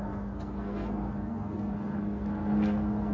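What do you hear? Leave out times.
Light MD 500-type helicopters flying past low.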